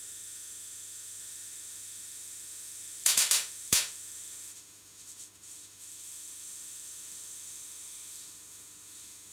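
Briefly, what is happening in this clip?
High-voltage sparks from a TV flyback transformer with a voltage tripler, about 20 kV, arcing across graphite pencil shading on paper. About ten sharp cracks come at irregular intervals, some in quick clusters, over a steady high hiss with a low hum.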